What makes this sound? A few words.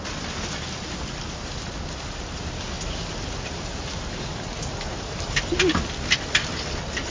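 match flame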